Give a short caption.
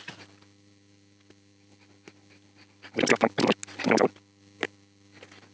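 Hands and a plastic opening tool working on the small plastic-and-glass case of a RØDE Wireless GO II transmitter.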